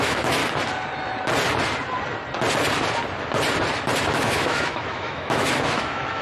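Aerial firework shells bursting in quick succession: about a dozen sharp bangs, one or two a second at uneven spacing, each trailing off before the next.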